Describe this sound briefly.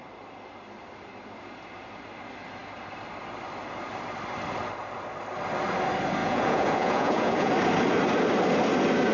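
A High Speed Train with Class 43 diesel power cars passing at speed.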